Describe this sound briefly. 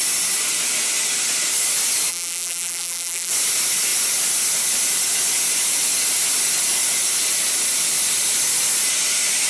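Large sawmill band saw running and resawing a sal wood plank: a steady, loud hiss of the blade through the hardwood, with a thin high whine over it and no let-up.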